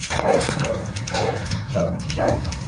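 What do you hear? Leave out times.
Dogs barking over and over, short barks following one another closely.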